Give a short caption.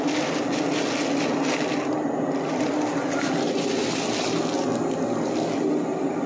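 Plastic garbage bag crinkling in short crackles as it is handled, over a steady background hum.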